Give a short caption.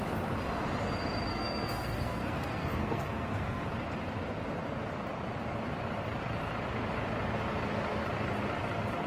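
Steady city street traffic, with a city bus running close by in the road.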